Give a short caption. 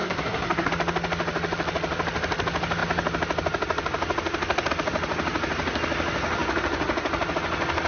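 Bell 47G-3B helicopter flying low past and overhead: the rapid chop of its two-blade main rotor over the steady drone of its piston engine.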